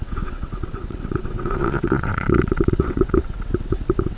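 Rapid, irregular crackling and rumbling on the camera's microphone, like handling noise, growing louder around the middle.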